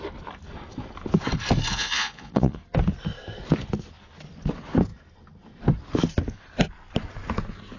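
Irregular knocks, scrapes and gravel crunches as a person shifts around on loose gravel under a car, with the camera being handled and bumped.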